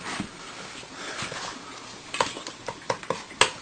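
A utensil stirring scrambled egg in a frying pan, knocking and scraping against the pan: a run of sharp clicks, about three a second, in the second half, over a steady hiss.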